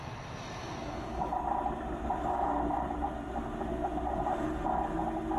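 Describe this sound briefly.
Heavy 8x8 truck of a Bastion coastal missile system driving.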